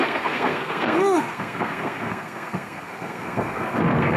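Thunder rumbling over steady rain, with a heavy low crash of thunder about four seconds in. A short rising-and-falling call cuts through about a second in.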